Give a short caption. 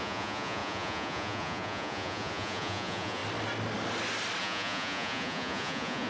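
Dense road traffic of buses and cars.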